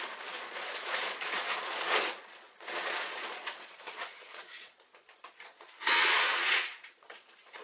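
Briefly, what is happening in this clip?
Dry horse feed scooped from a bag and poured into a bucket.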